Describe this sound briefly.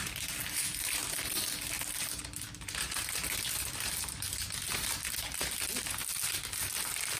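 Plastic and paper bakery wrapping crinkling as a bun is handled and unwrapped.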